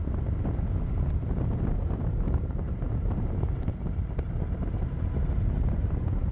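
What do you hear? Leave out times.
Wind buffeting the microphone of a motorcycle's handlebar-mounted camera while riding at road speed, with the bike's engine running underneath. The noise is loud and steady.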